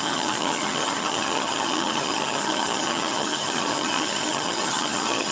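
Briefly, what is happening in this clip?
Used-oil burner stove running with a blue flame: a steady rushing noise with a faint, even hum.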